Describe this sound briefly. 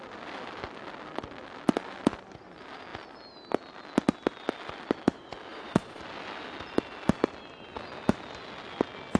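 Aerial fireworks shells bursting in quick, irregular succession: sharp bangs over a continuous crackle.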